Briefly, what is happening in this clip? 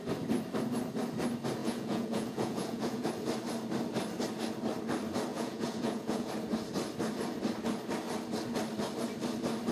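Peckett 0-6-0 industrial steam locomotive working hard, a rapid, even beat of exhaust chuffs over the rumble of the carriage wheels on the rails, heard from the carriage right behind the engine.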